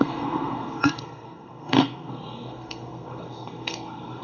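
A few sharp clicks and knocks of small hard objects handled on a desk, most likely colour pencils being picked up and set down. The loudest comes about a second in and another about a second later.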